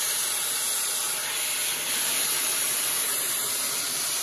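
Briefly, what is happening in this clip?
Shark vacuum cleaner running, a steady rushing hiss of air sucked through its crevice tool as it is worked along a window sill and track, picking up dust and lint.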